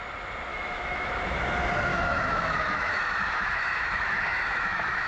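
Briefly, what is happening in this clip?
Passenger train hauled by an EP07 electric locomotive passing at speed, wheels running on the rails.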